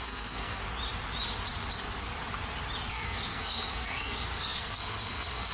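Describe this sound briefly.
Steady rain hiss with birds calling over it.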